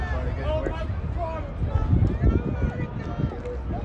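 Indistinct voices of people talking, the words not clear, over a steady low rumble, with a loud low knock about two and a half seconds in.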